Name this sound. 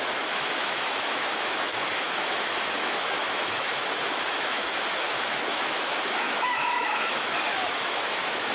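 rooster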